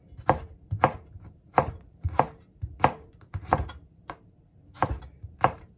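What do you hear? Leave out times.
Kitchen knife slicing garlic cloves on a cutting board.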